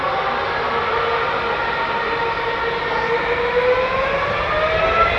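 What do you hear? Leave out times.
The GE90 engines of a British Airways Boeing 777-200 spooling up for takeoff.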